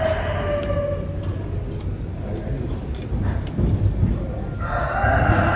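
A rooster crowing twice: the tail of one crow fading out about a second in, and a second, louder crow starting near the end. A few faint clicks lie between them.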